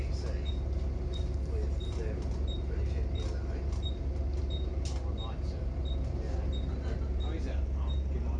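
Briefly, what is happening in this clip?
Volvo B7TL bus's diesel engine running with a steady low drone, heard from inside the lower deck.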